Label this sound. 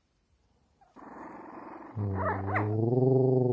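puppy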